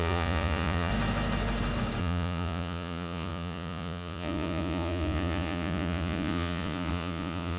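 Truck engine running steadily while driving slowly, heard from inside the cab; its note shifts about halfway through.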